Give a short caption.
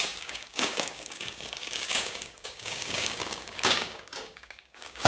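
A motorcycle roller chain rattling and clinking as it is handled, its links jangling against each other.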